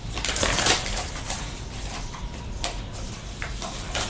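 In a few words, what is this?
paper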